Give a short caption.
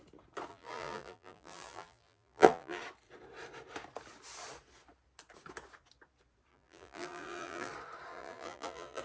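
Slim single-blade pocket knife slitting open the seams of a cardboard mailing box, in short scraping strokes with pauses between them.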